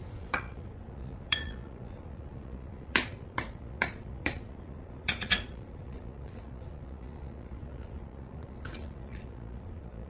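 Sharp taps and clinks of eggshell and a metal fork against a ceramic bowl as eggs are cracked and the whites separated from the yolks, most of the taps coming close together in the middle. A steady low hum runs underneath.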